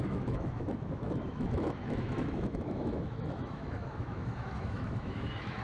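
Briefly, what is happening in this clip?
Riding a motorbike through busy town traffic: a steady engine hum under rushing wind noise on the microphone, with the sound of other motorbikes and cars around.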